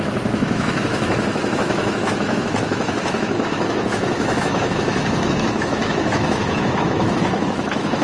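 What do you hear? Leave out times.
Large crawler crane's diesel engine running steadily under load during a heavy lift, a dense pulsing rumble.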